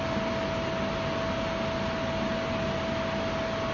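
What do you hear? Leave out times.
Samsung SMEC PL60L CNC lathe spindle running at a steady speed with its chuck spinning free and nothing being cut: an even mechanical hiss with a steady whine held at one pitch.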